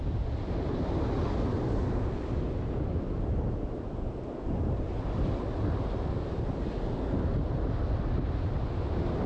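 Surf breaking and washing up the beach at close range, with strong wind buffeting the microphone.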